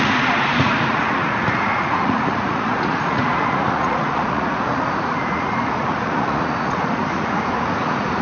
Courtenay Park, Newton Abbot, Devon, UK - World Listening Day 2014
Evening sounds in Courtenay Park, Newton Abbot Devon. Traffic, children playing, dogs running after balls, swifts, herring gulls, bees, voices ...